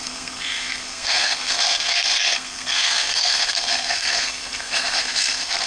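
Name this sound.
footsteps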